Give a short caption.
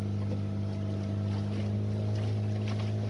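A small fishing boat's engine running steadily while the boat trolls under way, with water rushing along the hull.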